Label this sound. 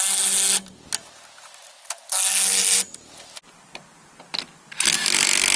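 impact wrench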